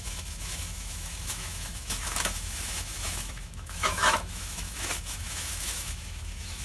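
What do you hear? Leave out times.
Black plastic garbage bag rustling and crinkling as it is handled and pulled off, in irregular bursts.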